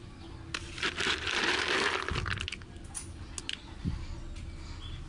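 Handling noise: a few sharp clicks and knocks, and a rustling crinkle from about one to two and a half seconds in.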